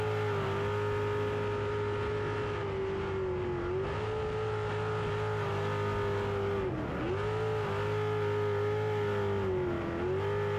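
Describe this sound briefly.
Jet sprint boat's engine running hard and steady at high revs, dipping briefly in pitch a few times.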